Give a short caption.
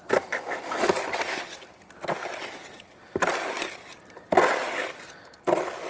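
Hand stirring wet concrete mix in a plastic mixing tub.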